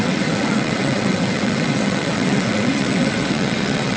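Steady cabin noise inside a Boeing 737-700 descending on approach to land: the low, even sound of its CFM56-7B engines mixed with air rushing past the fuselage.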